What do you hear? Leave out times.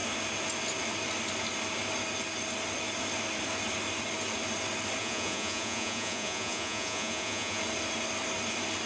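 CNC lathe running at idle: a steady mechanical hum and hiss with several constant tones, unchanging throughout.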